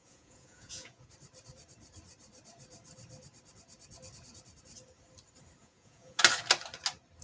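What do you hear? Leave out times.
Colored pencils scribbled on paper in quick, even back-and-forth strokes as colors are swatched.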